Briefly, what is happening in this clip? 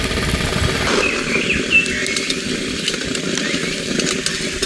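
Wood campfire crackling.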